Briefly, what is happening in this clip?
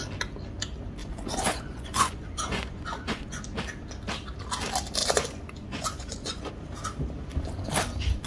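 Crispy chips being bitten and chewed: a scatter of quiet, irregular crunches.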